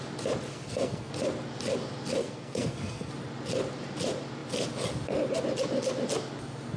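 Chef's knife dicing an onion on a plastic cutting board: blade knocks against the board about two a second, then a quicker run of taps about five seconds in.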